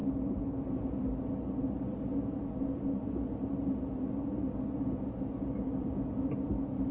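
Steady low machine hum of room equipment, with several held tones that do not change.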